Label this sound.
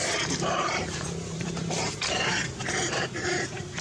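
monkey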